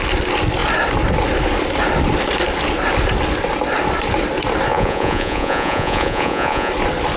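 Wind buffeting the microphone while riding a bicycle, a steady rushing haze with low gusts, broken by a few sharp clicks or rattles about two and four seconds in.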